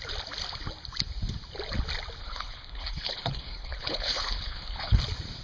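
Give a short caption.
Kayak being paddled across open water: water swishing along the hull with paddle strokes.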